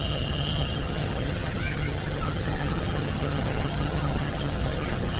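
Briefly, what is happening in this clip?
Busy city-square ambience: steady traffic rumble mixed with the splash of ground-nozzle fountain jets and scattered voices.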